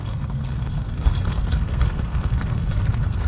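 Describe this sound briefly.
Handling of camp cooking gear while making filter coffee: rustling and small clatters over a steady low rumble.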